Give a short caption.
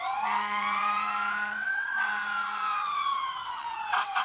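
Several fire truck sirens sounding at once, their rising and falling wails overlapping throughout.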